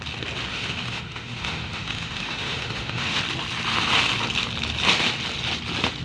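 Clear plastic packaging crinkling and rustling as it is torn and pulled off a silicone push-pop toy, busier and louder in the second half, with a sharp crackle about five and a half seconds in.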